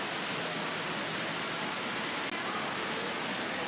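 Water from a tiered decorative fountain pouring and splashing into its pool: a steady rush of falling water.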